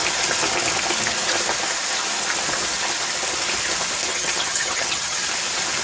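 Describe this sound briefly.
Brown gravy bubbling around smothered steaks in a skillet, with beef liver frying in oil in the pan beside it. A silicone spatula stirs through the gravy, over a steady run of small pops and ticks.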